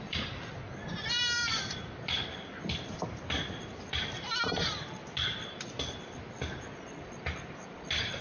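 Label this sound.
livestock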